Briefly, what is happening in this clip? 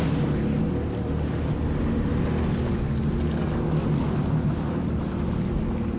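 Jet ski engine running steadily under way, with heavy wind buffeting the microphone and water rushing and splashing against the hull.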